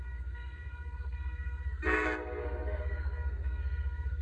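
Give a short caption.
Diesel locomotive horn on an MBTA HSP46 sounding the grade-crossing signal: two long blasts, a short one, and a final long one, warning of the crossing ahead. A crossing bell rings steadily underneath while the locomotive's low rumble grows as it approaches.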